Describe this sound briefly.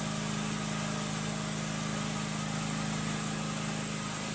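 Air Horse aircraft tug's small engine running steadily as it tows a Beechcraft across the hangar floor.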